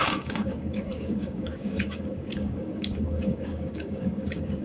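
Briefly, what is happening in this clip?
Two people eating rice and curry by hand from steel plates: chewing, wet squishing of food being mixed, and scattered light clicks and taps of dishes.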